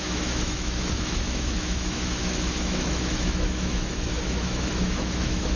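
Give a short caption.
Motorboat engine running steadily at speed while towing, with wind buffeting the microphone and water rushing in the wake.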